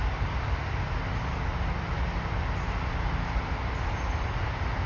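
Steady outdoor background noise: a constant low rumble with a hiss over it. No deer calls stand out.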